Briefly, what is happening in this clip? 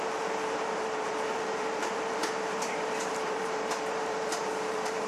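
Vaporetto engine running, heard from inside the cabin.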